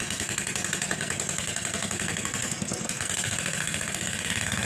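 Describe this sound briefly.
Racing katinting longtail-boat engines running at high revs on the river.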